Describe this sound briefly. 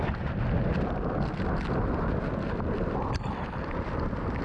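Violent storm wind buffeting a GoPro's microphone.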